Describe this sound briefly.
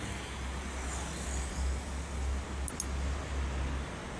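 Road traffic of motorcycles and cars passing, a steady low rumble with tyre and engine hiss.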